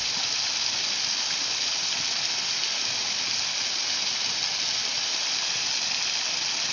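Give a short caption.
Water falling in thin streams over a mossy stone weir and splashing onto rocks below: a steady rushing hiss.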